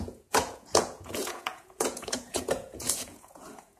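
Slime being squeezed and stretched by hand, giving irregular sharp clicks and pops, two or three a second.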